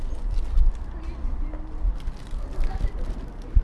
Tourist buying cookies, bells on the kiosk and passing tram
Tourist (Tomas the Canadian guy) buying cookies, bells on the kiosk while the tourist eating his cookies and sound of a tram passing nearby. (jaak sova)